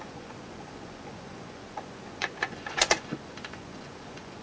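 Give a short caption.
Portadyne record player's autochanger cycling.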